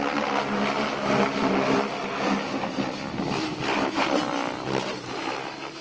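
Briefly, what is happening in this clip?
Electric RC helicopter with 700 mm rotor blades and a Scorpion motor in aerobatic flight. The rotor blades whoosh and buzz while the motor whines, and both rise and fall in pitch and loudness as the model changes attitude and speed.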